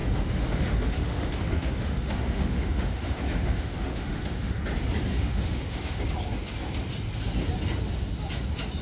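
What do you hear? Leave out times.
New York City Subway R211A train running on the rails: a steady low rumble with irregular clicks as the wheels pass over rail joints.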